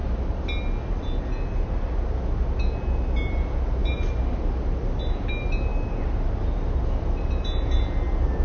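Wind chimes tinkling on and off, short clear ringing notes every half second or so, over a steady low rumble of wind.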